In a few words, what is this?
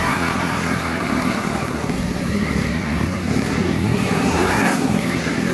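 race car engine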